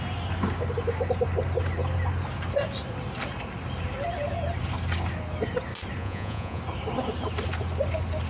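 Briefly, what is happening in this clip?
Domestic chickens clucking at intervals.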